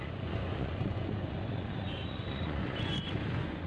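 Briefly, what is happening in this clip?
Steady engine and road rumble heard from inside a moving bus.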